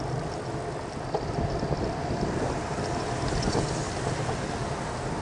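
Street traffic and road noise heard from a moving bicycle: a steady rumble of cars and tyres, with a brief tick near the end.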